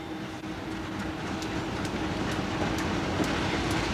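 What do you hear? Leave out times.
Conrail GE diesel locomotives running past at a grade crossing, the engine sound growing steadily louder as they come through, with a scatter of sharp wheel clicks over the rails.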